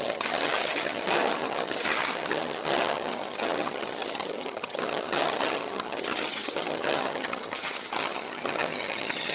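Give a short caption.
Fireworks going off all around: a continuous string of firecracker and rocket bangs and crackling.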